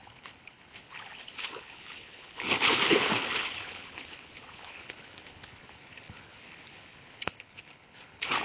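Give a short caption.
Splashing and sloshing in shallow river water as a cast net is dipped and shaken at the bank, in separate bursts.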